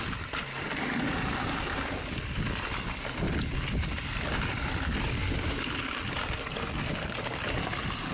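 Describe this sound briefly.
Wind buffeting the microphone over the rumble of mountain bike tyres rolling on a dirt singletrack, with irregular knocks and rattles as the bike runs over bumps.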